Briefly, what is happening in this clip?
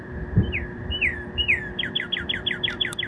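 Northern cardinal singing.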